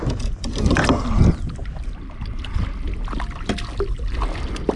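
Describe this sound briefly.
Knocks and clatter of a landing net and rod against a plastic fishing kayak, with water splashing as a hooked catfish is brought alongside, over a low wind rumble on the microphone.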